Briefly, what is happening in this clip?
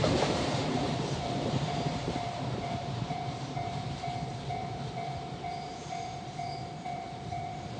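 Shin-Keisei electric commuter trains at a level crossing, with a crossing warning bell ringing as one steady tone. A passing train fades away.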